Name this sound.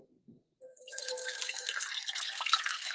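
pouring water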